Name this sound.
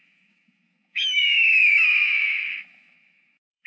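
bird of prey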